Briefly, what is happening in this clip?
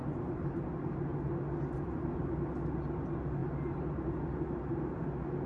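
Airliner cabin noise in flight: a steady rush of engine and airflow noise under a constant low hum.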